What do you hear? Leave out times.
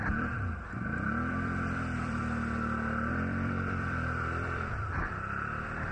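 Quad bike (ATV) engine revving hard under load in mud, easing off briefly and revving up again.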